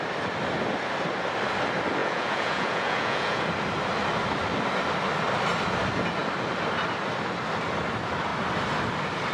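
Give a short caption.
A container freight train hauled by G class diesel-electric locomotives passing close by.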